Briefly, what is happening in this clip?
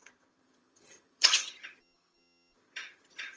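Scattered light clicks and clinks of small metal and plastic parts as a rusty die-cast model car is taken apart by hand, pieces pried loose and set down on the bench.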